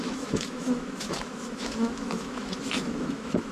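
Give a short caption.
A swarm of bees buzzing steadily at close range, with scattered sharp clicks and knocks.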